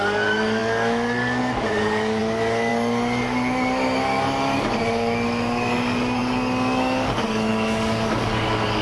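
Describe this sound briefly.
Cabin sound of the Subaru-based Gobstopper II time-attack race car's turbocharged engine at speed, revs rising and falling through corners.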